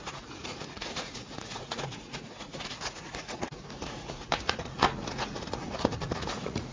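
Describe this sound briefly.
Fabric rustling and crinkling in the hands as a small sewn coin purse is turned right side out, with faint irregular clicks and a few sharper ticks.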